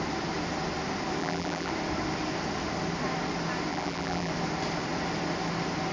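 Steady cabin noise inside a Boeing 777 on the ground before takeoff: engines at idle and the air-conditioning, an even rush with a low steady hum under it.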